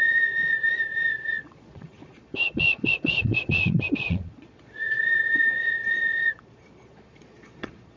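A person whistling two long, steady, high notes, each about a second and a half. Between the notes comes a quick run of short, high chirping sounds, about five a second.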